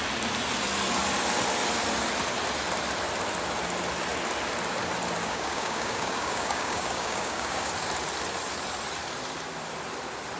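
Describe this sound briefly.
O gauge Lionel model train rolling past on three-rail track.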